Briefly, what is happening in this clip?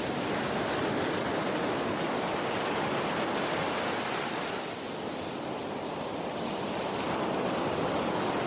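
Ocean surf.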